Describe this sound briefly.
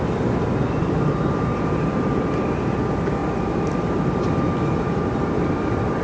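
Steady low rumbling dockside ambience.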